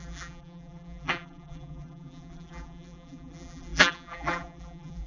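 A few sharp clicks and knocks of spice containers being handled and set down on a kitchen counter, the loudest about three and a half seconds in, over a steady low hum.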